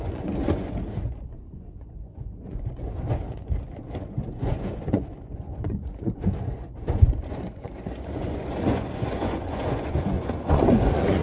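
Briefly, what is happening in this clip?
Protective plastic film being peeled, pulled and crinkled off a new car's interior trim, with scattered knocks and thumps from handling the car's fittings.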